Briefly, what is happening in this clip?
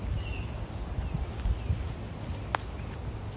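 Songbirds in woodland.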